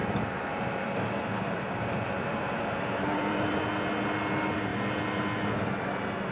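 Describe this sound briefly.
A car driving at a steady speed, heard from inside the cabin: steady engine and tyre road noise with humming tones that shift in pitch now and then.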